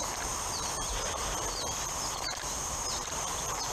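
Footsteps of a person walking through grass, soft irregular steps.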